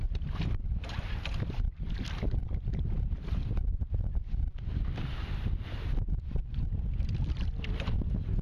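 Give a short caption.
Wind buffeting the microphone in a steady low rumble, with choppy water around a kayak.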